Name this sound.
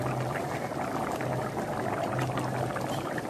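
boiling water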